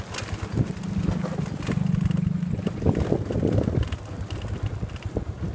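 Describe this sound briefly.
Motorbike engine running on the move.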